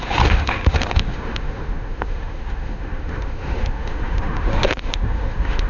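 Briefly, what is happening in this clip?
Wind buffeting the microphone as someone wades through knee-deep sea water, with the swish and splash of the legs moving through it and a few sharper splashes now and then.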